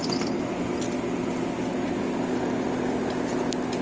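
Steady rain falling, an even hiss with a low steady hum beneath it and a few light clicks.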